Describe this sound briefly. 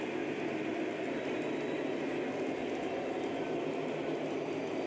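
Several Lionel O-gauge model trains running at once on three-rail track: a steady, continuous rumble of wheels and locomotive motors.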